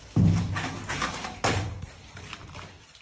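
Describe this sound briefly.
Footsteps scuffing and knocking irregularly over a debris-strewn hard floor in a small, echoing room.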